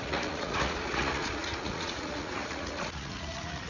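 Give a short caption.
Outboard engines of a passenger speedboat humming faintly over a low wind rumble on the microphone.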